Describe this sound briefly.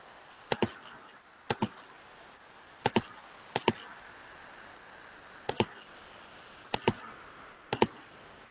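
Computer mouse clicking.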